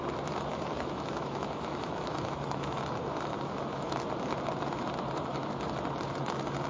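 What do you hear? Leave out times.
Steady rain falling, an even hiss with fine patter, and a faint low hum beneath it.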